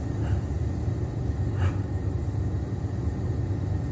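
Steady low background rumble, with faint clicks about half a second and one and a half seconds in.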